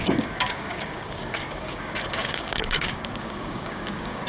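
Antique Vienna wall clock ticking, with sharp clicks and a quick metallic rattle about two and a half seconds in as the wooden case and brass weight shells are handled.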